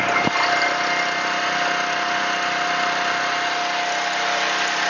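Small gas engine of a GX50 injector running steadily, driving its pump while the flow is switched to the nurse tank. A single sharp knock about half a second in.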